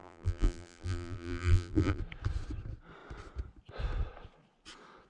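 A hiker's boots stepping and scuffing over loose rock, irregular crunching footfalls on a rocky ridge scramble.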